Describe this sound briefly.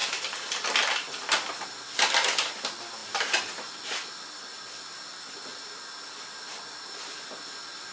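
Rustling and handling noises from people working at a kitchen table.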